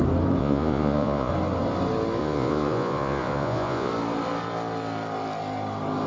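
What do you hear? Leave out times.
Classic Ford Mustang fastback drag car launching and accelerating hard down the strip. Its engine note climbs in pitch and drops back at each upshift as the car pulls away past the camera.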